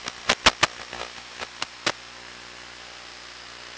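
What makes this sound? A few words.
radio static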